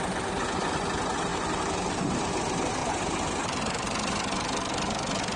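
Massey Ferguson tractor's diesel engine idling steadily with a knocking clatter, a little louder from about three and a half seconds in.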